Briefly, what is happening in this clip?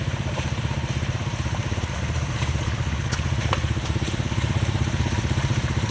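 A vehicle engine running steadily with a low, pulsing note, getting gradually louder as the vehicle approaches along the trail.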